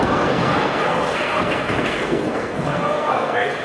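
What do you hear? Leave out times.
Nine-pin bowling in a hall.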